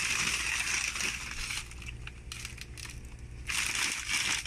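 Plastic bags of frozen whole fish being handled and shifted in a chest freezer: stiff plastic crinkling and frozen fish scraping and knocking together, louder near the start and again near the end, over a steady low hum.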